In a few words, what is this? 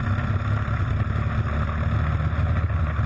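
engine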